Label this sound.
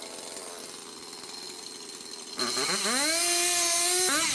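chainsaw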